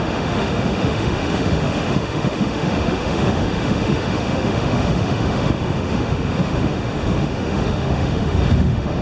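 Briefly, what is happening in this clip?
Ocean surf washing and breaking around the wading horses, with wind buffeting the microphone: a steady, loud rush of noise.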